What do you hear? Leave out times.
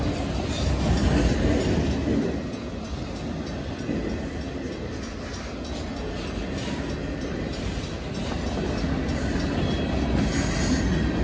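Freight train cars rolling past close by: a steady rumble of steel wheels on rail, with repeated clicks as the wheels pass over rail joints.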